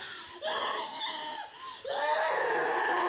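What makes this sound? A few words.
woman screaming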